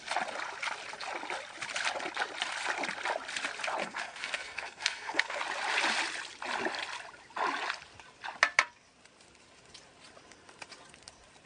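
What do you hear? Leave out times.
Water splashing and trickling as hands dig and grope in the muddy bed of a shallow mangrove creek for mangrove clams, with many small sharp clicks among the splashes.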